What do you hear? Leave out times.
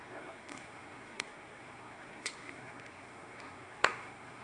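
Small clicks from a plastic electrical plug housing being handled and pressed together over its wires: a few faint ticks.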